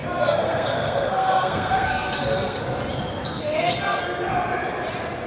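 Basketball game sound in a gym: sneakers squeaking on the hardwood court in short high squeaks, a ball bouncing, and players' voices echoing in the hall.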